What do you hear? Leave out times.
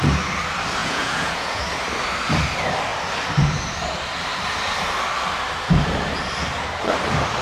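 Several electric 4WD RC buggies racing: a steady mix of motor whine and tyre noise that rises and falls in pitch as they speed up and slow down.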